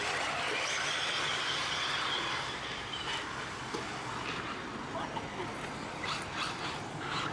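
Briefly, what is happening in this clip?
Electric 1/8-scale RC buggies racing on a dirt track, their brushless motors whining and rising and falling in pitch as they accelerate and brake. A few sharp clacks come through, and a steady low hum runs underneath.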